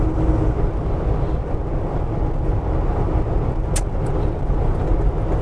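Steady low drone of a semi-truck's diesel engine and tyres at highway speed, heard from inside the cab. A single sharp click comes about three and a half seconds in.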